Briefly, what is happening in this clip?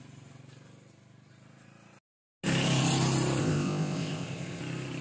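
A motor vehicle engine running steadily as it passes, swelling and fading. After a sudden cut it comes back much louder and slowly dies away.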